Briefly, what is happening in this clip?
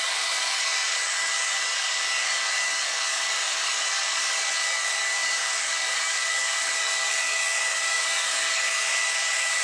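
Handheld hair dryer blowing steadily at close range: a constant rush of air with a steady high whine from its motor.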